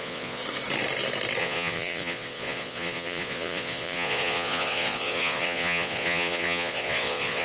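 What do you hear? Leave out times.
Arçelik electric hand mixer running, its twin beaters whirring through cake batter in a plastic bowl.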